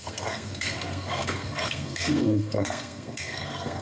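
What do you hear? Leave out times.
Urad dal sizzling in hot oil in a steel kadai, stirred and scraped repeatedly with a metal spatula as it is fried toward golden for a tempering.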